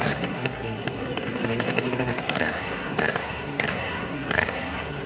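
Hot two-stroke motorcycle engine, running through a Boban C33 exhaust, revved up once at the start and held at a raised speed. From about halfway it is blipped five times in quick surges, each rising and falling back.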